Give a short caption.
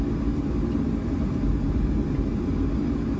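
Inside the cabin of a Boeing 737 taxiing after landing: the jet engines at idle make a steady low rumble with a thin, steady whine above it.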